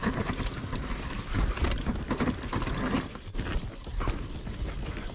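YT Capra enduro mountain bike riding down a dirt forest trail. Tyres roll over the dirt while the chain and frame rattle and knock irregularly over bumps.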